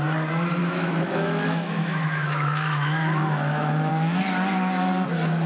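Front-wheel-drive race cars held at high revs, their engine pitch rising and falling, with tires squealing through the corners.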